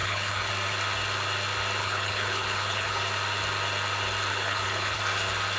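Milling machine running steadily as its spindle drives a drill bit through a brass bar, a constant machine hum.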